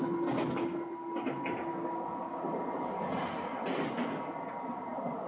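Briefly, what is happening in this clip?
Tobu 9000 series electric train running, heard from inside the car.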